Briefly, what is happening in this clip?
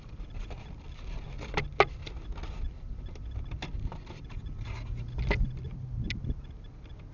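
Scattered sharp clicks and taps over a faint low hum, heard through a parked RC buggy's onboard camera.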